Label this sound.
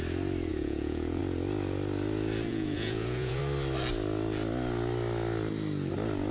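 dirt bike engine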